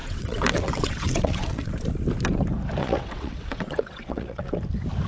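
Wind buffeting the microphone, with scattered knocks and rustles as a snapper is handled and laid along a measuring ruler on a jet ski seat.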